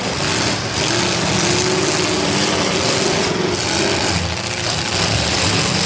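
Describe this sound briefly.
Several demolition derby cars' engines running and revving together in a dense, steady mix of engine noise.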